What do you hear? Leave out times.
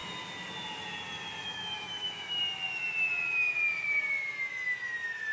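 Tesla small drive unit's electric motor and reduction gears on a test bench, whining in several pitches.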